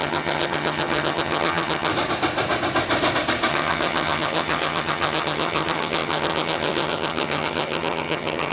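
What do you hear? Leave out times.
Durango & Silverton narrow-gauge steam locomotive working hard, its exhaust chuffing in a steady rhythm as it passes.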